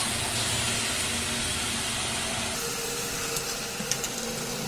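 Chicken and masala frying gently in a pan over a low flame: a quiet, steady sizzle with a few small pops about four seconds in.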